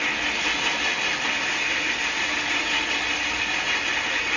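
Cordless drill running at a steady speed, its hole saw grinding a hole through sheet glass wet with water.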